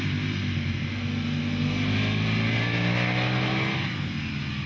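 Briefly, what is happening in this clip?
Aprilia Tuono 1000 R Factory's V-twin engine running hard on a race track.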